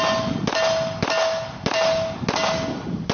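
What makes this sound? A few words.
pistol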